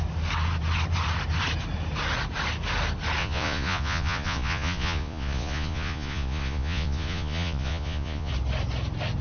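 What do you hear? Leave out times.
A brush scrubbing rapidly and repeatedly across a woven wicker planter, scraping off its worn, flaking finish.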